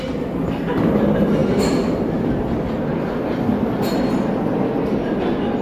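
Hard wheels of a rolling suitcase rumbling steadily across a marble floor, with a few sharper clicks over the seams.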